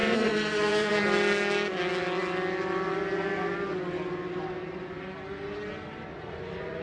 Castle Donington, UK - British Motorcycle Grand Prix 2002 ... 125 ...
British Motorcycle Grand Prix 2002 ... 125 ... free practice and qualifying ... one point stereo mic to mini-disk ... commentary ...
Derby, UK, July 2002